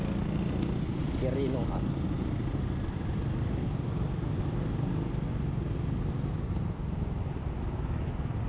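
Yamaha motor scooter engine running at low speed in slow traffic, a steady low rumble with road noise. Short snatches of voice come in near the start and about a second in.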